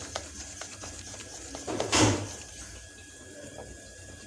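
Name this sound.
spoon stirring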